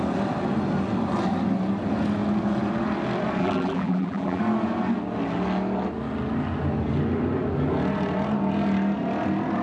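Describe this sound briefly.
Several BriSCA F1 stock cars' V8 engines running hard around a shale oval, loud and continuous, their engine notes rising and falling as cars go past.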